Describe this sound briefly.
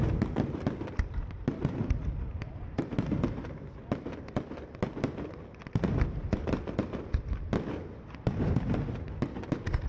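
Fireworks finale.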